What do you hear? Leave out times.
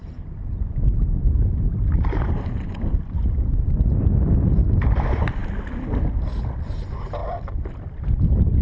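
Wind rumbling on the action camera's microphone over open sea, with water sloshing and splashing against a kayak's side.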